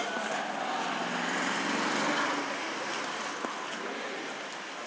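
A motor running with a low hum, swelling to its loudest about one and a half seconds in and then easing off.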